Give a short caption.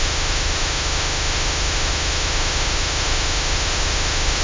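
Loud, steady static hiss with a low electrical hum under it, the noise floor of a live camera's audio feed.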